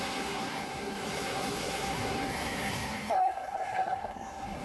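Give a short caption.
MARTA rapid transit train approaching through the tunnel and entering the underground station, its rumble on the rails building steadily.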